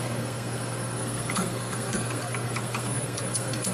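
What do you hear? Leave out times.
Scattered light clicks and taps as the signal wires of a Perpetuum Ebner 99V valve amplifier are poked and shoved about with a thin stick, over a low steady hum and a faint high whine. The poking tests for the source of an oscillation in one amplifier channel, listened for at very low volume.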